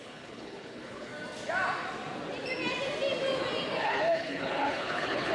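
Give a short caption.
Chattering voices of coaches and spectators in a gym, with two shrill referee whistle blasts.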